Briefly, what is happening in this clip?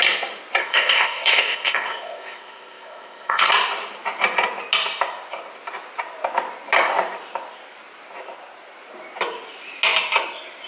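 Small steel lever, a ground-down Allen key, prying at the brake shoes on a Lambretta TS1 engine's hub: irregular clusters of metallic clicks and scrapes as the shoes are worked off.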